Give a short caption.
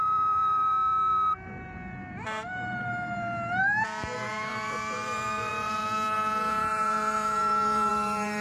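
Fire engine siren slowly winding down in pitch.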